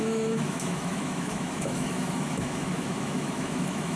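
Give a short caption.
Steady low machine hum, like a running fan or appliance, with a few light knocks of a knife on a wooden chopping board as roast chicken is cut.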